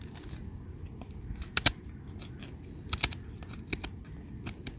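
Knife blade shaving thin curls off a wooden spoon blank: a few short, crisp cuts, the loudest a close pair about two seconds in, with more about three and four seconds in, over a low steady background rumble.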